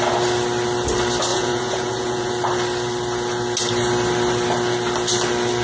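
Steady electrical mains hum from a powered washing-machine control board test rig, with a few faint light clicks.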